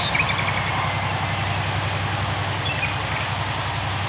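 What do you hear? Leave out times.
Songbirds chirping and trilling over the low, steady hum of a diesel locomotive engine.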